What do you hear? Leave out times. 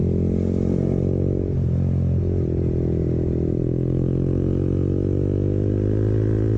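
Yamaha MT-15's single-cylinder engine running through an aftermarket Akrapovic exhaust.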